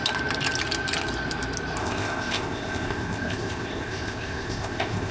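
Canned pinto beans and their liquid poured from a metal can into a glass pot, with clinks and wet splats mostly in the first second or so. Under it runs a steady hum with a faint high whine.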